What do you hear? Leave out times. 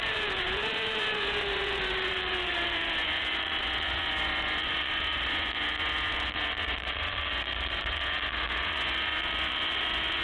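600cc racing motorcycle engine running hard at high revs, its note slowly rising and falling with throttle through corners.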